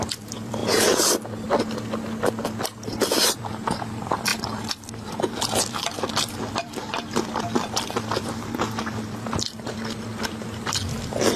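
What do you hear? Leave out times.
Close-miked eating sounds.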